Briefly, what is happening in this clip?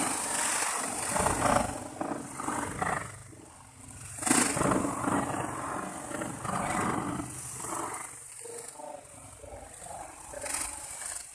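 Dry banana leaves and plastic sacks rustling and crumpling in irregular bursts as the leaves are stuffed into the sacks. The audio is slowed down, so the rustling sounds drawn out and deep.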